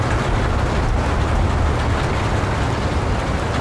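Steady, even hiss of outdoor background noise with no distinct events.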